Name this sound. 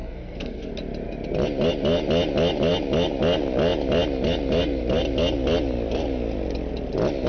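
chainsaw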